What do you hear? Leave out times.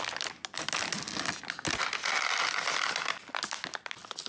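Plastic bag and snack packaging crinkling and tearing open, with candy tipped from the packets into the compartments of a clear plastic divided snack tray.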